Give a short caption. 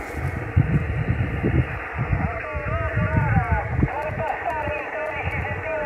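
Radio receiver audio: a distant station's voice, muffled and narrow, over steady receiver hiss.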